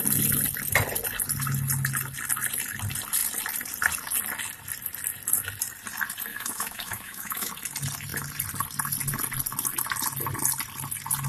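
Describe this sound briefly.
Water from a tap pouring into a shallow plastic tub.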